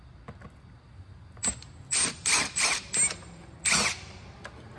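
Cordless driver running in five short bursts over about two seconds, each with a high whine, backing out the screws that hold the connector plate; a single click comes just before the first burst.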